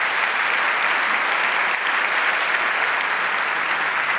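A large audience applauding: steady clapping that tapers off near the end.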